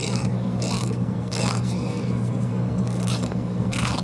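Emery board filing a white-faced capuchin monkey's fingernails: about six short rasping strokes, a little more than one a second.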